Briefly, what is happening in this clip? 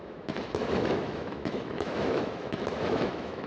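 Fireworks display.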